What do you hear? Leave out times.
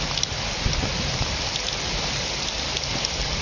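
Steady rain.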